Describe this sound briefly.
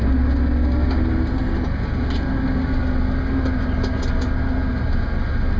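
Case IH 7120 combine running while harvesting corn, heard from inside the cab.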